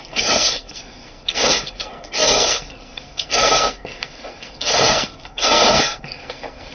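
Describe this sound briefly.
Bibim-myeon noodles being slurped up from chopsticks.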